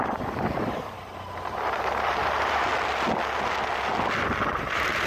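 Wind buffeting the microphone over a steady rush of outdoor noise, dipping briefly about half a second in.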